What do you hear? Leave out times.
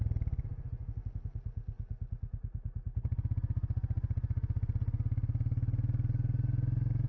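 Royal Enfield Meteor 350's single-cylinder engine running as the bike is ridden along, a steady low engine note.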